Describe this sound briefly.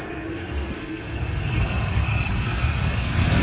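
Jet engines of a Rex Boeing 737-800 at takeoff thrust, growing steadily louder as it climbs overhead, with a high whine sliding slowly lower in pitch.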